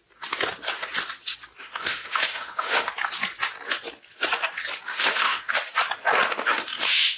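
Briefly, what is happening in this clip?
Thin disposable gloves being pulled on and worked over the hands, giving a long run of crinkling, snapping rustles.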